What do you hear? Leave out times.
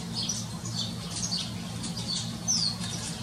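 House sparrows chirping, many short quick calls one after another, over a steady low hum.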